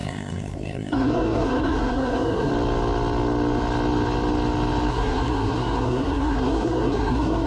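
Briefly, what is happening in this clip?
Tillotson 225 single-cylinder four-stroke minibike engine, fitted with 1.2 ratio rocker arms and a racing cam and head, running wide open on a top-speed run.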